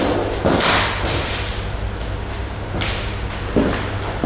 Nürtingen, Deutschland - 500m
training on a rowing machine ergometer